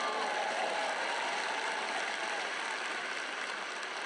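Large audience applauding, the clapping slowly dying away.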